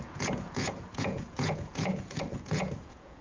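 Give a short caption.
Kitchen knife chopping an onion on a wooden cutting board.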